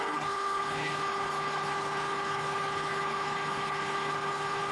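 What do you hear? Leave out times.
Aircraft intercom feed in a Cessna Skyhawk: a steady electrical hum of several fixed pitches over a hiss.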